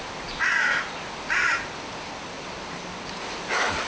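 A crow cawing twice, about a second apart, short harsh calls. Near the end comes one brief, sharper sound with a thin high ringing after it.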